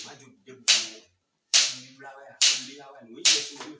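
Sharp claps, evenly spaced at a little under one a second, with a man's voice between them.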